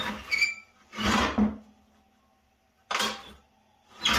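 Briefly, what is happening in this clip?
The sheet-metal seat frame of a John Deere 3010 float-ride seat clanking and rattling as its top sliding section is worked down and slides back up. There are about nine separate clanks.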